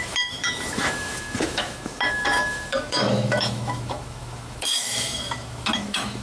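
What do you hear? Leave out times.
Steel parts of a John Deere 50 series drill opener clinking and knocking against each other as the coil spring and firming wheel arm are worked onto the pivot pin by hand. The sound is irregular metallic clinks and taps, some ringing briefly, over a steady low hum.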